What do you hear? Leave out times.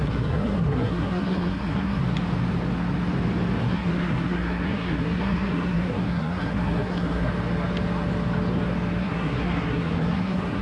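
Diesel engine of a Liebherr LTM 1500-8.1 mobile crane running steadily under load with a constant hum while the crane moves its boom and suspended load. Faint whining tones come and go over the engine.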